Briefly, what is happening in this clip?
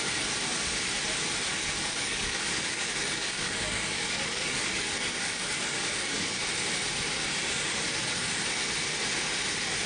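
Great Western steam locomotive hissing steam steadily, at rest close by.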